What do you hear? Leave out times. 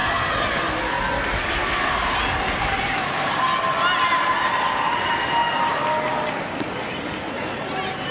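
Soccer stadium crowd noise, a steady murmur of the crowd with scattered distant voices and shouts.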